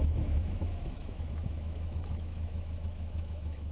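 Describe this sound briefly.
Nissan D21 Hardbody pickup's engine running hard through an autocross run, pitch changing with throttle and gears.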